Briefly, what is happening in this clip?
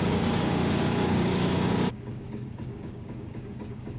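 A 1963 Chevy C10's 235 straight-six engine, heard from inside the cab, accelerating hard on a quarter-mile run while a sticking parking brake drags.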